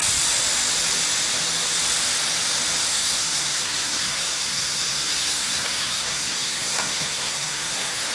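Steady airy hiss with a low hum from a running fan, with a few faint ticks.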